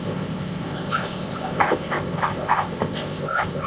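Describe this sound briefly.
A litter of very young dachshund puppies squeaking and whimpering in short, thin, high squeals that rise and fall in pitch.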